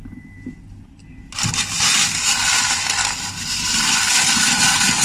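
A loud, steady rustling scrape close to the microphone, starting about a second in and cutting off suddenly near the end.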